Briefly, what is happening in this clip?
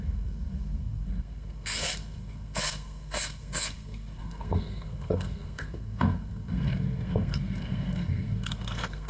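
Small metal parts of an antique brass oil lamp being handled on a workbench.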